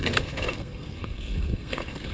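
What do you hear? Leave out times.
Mountain bike riding down a rocky dirt trail, heard from a camera on the bike. There is a steady rumble of tyres and wind, with many sharp rattles and clacks from the bike jolting over rocks.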